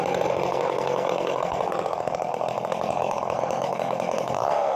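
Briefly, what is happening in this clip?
A home-built Stihl 070-type two-stroke chainsaw cutting through a felled trunk, its engine pitch rising and sagging as the chain bites into the wood.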